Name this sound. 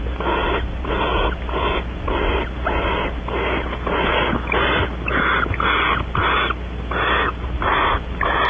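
barn owl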